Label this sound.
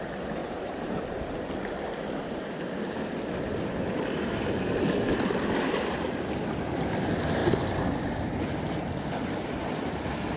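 waves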